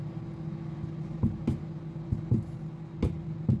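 Wooden hammer handle tapping the inside of a dented aluminium Bang & Olufsen speaker grille: about six light knocks at irregular intervals, working the dent back out. A steady low hum runs underneath.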